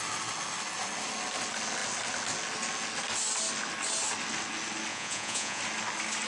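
OO gauge model freight train running past: a small diesel locomotive model hauling container wagons, with a steady motor hum and scattered light clicks of the wheels over the track, plus two brief hissy rattles about three and four seconds in.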